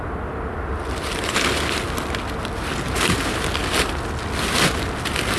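Footsteps crunching and rustling through dry fallen leaves, irregular crackles starting about half a second in, over a faint low background rumble.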